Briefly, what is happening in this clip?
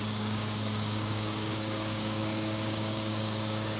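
Single-engine light aircraft's piston engine and propeller droning steadily in cruise, heard inside the cabin.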